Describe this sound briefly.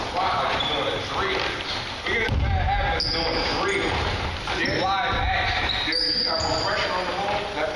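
Basketballs bouncing on a gym court during practice, amid players' and coaches' voices.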